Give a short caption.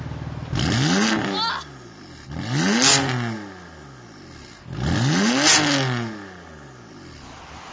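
BMW M4's twin-turbo 3.0-litre straight-six, tuned to stage 3 with a JB4, revved from idle: four short rev blips with the exhaust valves closed.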